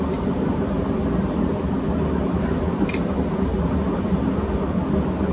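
Steady hum of running machinery in a ship's engine room, with a faint click near the middle.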